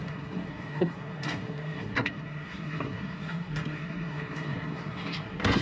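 A vehicle engine idling, heard from inside the cab, with a few light clicks and knocks. A louder clunk comes near the end, and the hum stops right after it.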